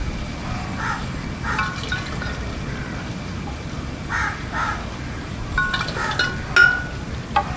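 Metal ladle scraping a pan and clinking against a glass jug as passion fruit syrup is ladled across, with one sharp, ringing clink about six and a half seconds in.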